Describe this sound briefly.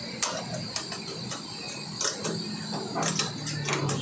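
Irregular sharp clicks and taps of hand work on a solar panel's metal frame as it is fitted on a corrugated metal roof, over a steady low hum.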